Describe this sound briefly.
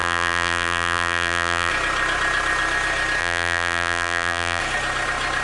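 Engine of a 2006 Manitou TMT55 truck-mounted forklift idling steadily.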